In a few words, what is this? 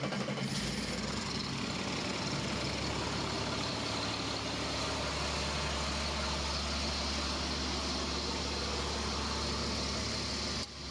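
diesel engine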